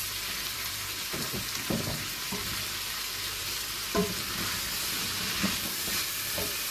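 Diced potatoes and onions sizzling in a stainless steel pot while a wooden spatula stirs them, scraping and knocking against the pot now and then. The loudest knock comes about four seconds in.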